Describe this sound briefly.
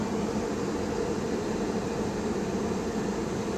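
A 3 kW electric kettle heating water close to the boil, a steady rushing noise.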